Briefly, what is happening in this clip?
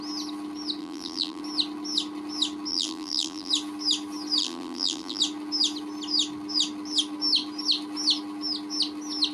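Baby chicks peeping continuously.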